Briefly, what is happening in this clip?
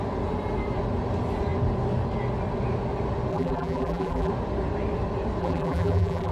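Steady low rumble of distant vehicle traffic.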